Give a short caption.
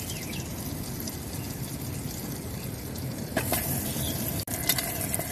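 Kitchen knife slicing an onion on a wooden cutting board, with a few sharp knocks and birds chirping in the background. After a cut, a steady hiss sets in from a gas camp stove under an aluminium cooking pot.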